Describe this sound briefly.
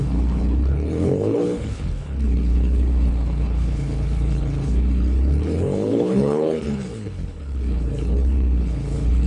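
Cold start of a 2005 BMW E46 M3 Competition's S54 inline-six through a Supersprint exhaust.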